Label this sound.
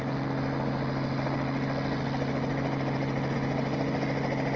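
helicopter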